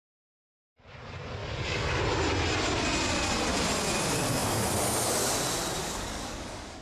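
Jet airliner flying past: after about a second of silence its engine noise swells up, holds loud for a few seconds with a sweeping, phasing quality, then fades away near the end.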